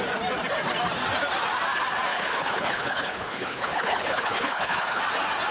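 A group of people laughing together, a long, unbroken stretch of laughter at a fluffed take.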